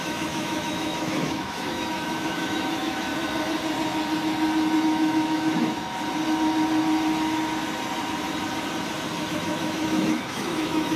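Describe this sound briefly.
ColorSpan 72UVR UV wide-format printer printing: the print-head carriage travels back and forth across the roll, its motor humming over a steady machine whir.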